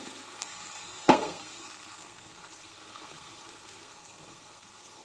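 Chopped onion sizzling in hot oil in a metal kadhai. One sharp clank about a second in, as the perforated metal spoon knocks against the pan. The sizzle then runs on a little quieter.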